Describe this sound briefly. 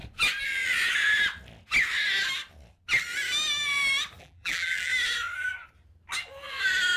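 A dog growling in a harsh noisy burst.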